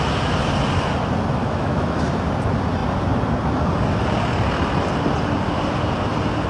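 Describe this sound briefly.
Steady outdoor background rumble: wind on the microphone mixed with distant road traffic.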